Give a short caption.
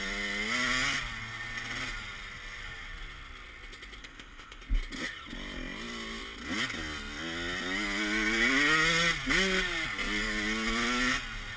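Honda CR125 two-stroke single-cylinder engine revving hard and falling back over and over as the dirt bike is ridden, its pitch climbing and dropping with each throttle opening and gear change.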